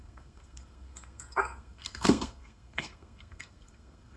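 Cat crunching dry kibble: a few sharp crunches in the middle, the loudest just after two seconds in.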